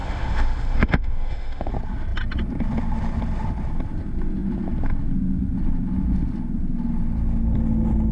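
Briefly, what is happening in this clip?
Vehicle driving: engine and road rumble with a rush of wind noise.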